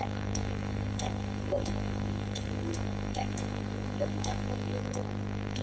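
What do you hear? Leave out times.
Computer mouse clicking irregularly, a dozen or more sharp clicks, over a steady low electrical hum.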